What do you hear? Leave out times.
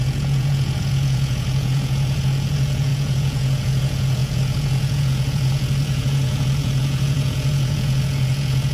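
Twin piston engines of an Aero Commander L-26B running at taxi power, heard from inside the cockpit as a loud, steady drone.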